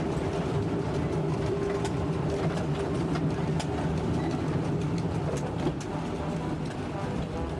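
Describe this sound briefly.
Train running over jointed track and points, heard from the front cab: a steady rumble and wheel-on-rail noise with faint rail-joint clicks.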